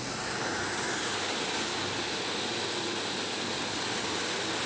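Automatic carpet-washing machine running, its rotating brushes and water jets scrubbing a rug on the conveyor: a steady hissing whir with a faint high whine.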